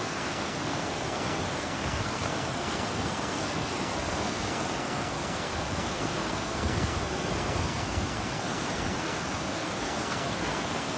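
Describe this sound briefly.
River water rushing in a steady, even roar of white-water rapids just below a weir, the flow high and fast. A few brief low bumps stand out now and then.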